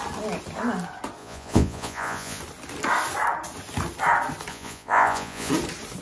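A dog barking in short bursts about once a second. A single sharp knock about one and a half seconds in, as the cardboard shipping box is handled.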